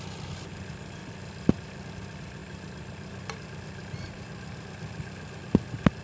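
An engine idling steadily, with three sharp knocks: one about one and a half seconds in and two close together near the end.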